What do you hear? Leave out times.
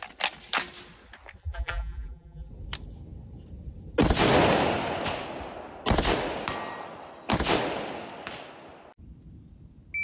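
Recce rifle, a 5.56 mm AR-15-pattern rifle, firing three single shots.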